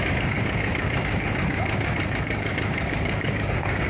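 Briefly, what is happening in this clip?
Belt-driven threshing machine running steadily under load as grain sheaves are fed in, together with the engine that drives it.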